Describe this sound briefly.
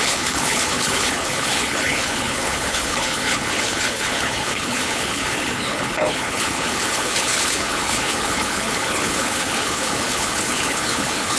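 Steady rushing noise of a gas burner under a cooking pot.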